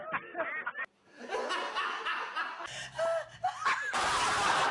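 Hard, open-mouthed laughter from a man, cut off about a second in, then a woman laughing hard, breathy and loudest near the end.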